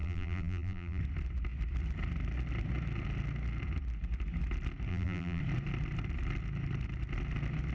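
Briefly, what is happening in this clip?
KTM 990 Adventure R's V-twin engine running under way as the bike is ridden, its pitch holding fairly steady with small rises and falls.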